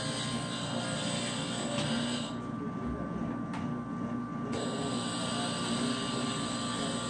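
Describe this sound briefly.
Steady mechanical drone with a low hum and a faint high whine.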